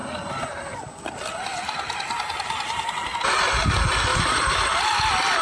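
Electric motor and gear whine of a scale RC rock crawler inching over rock, its pitch wavering up and down with the throttle. About three seconds in it becomes much louder and closer, with low thumps underneath.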